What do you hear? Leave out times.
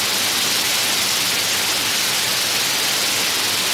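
Heavy storm rain pouring steadily, a dense even hiss.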